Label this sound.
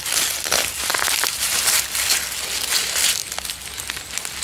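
leaf litter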